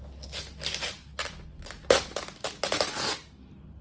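Thin plastic sheet protector crinkling in a quick run of sharp rustles as it is pressed down over silver leaf and then lifted off. The loudest crackle comes a little past two seconds in.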